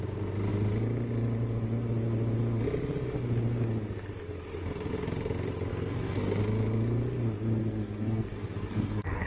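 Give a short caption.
Motorcycle engine running as it is ridden along a dirt trail, its pitch rising and falling again and again with the throttle, over a steady rush of noise.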